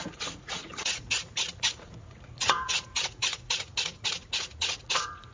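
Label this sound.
knife scraping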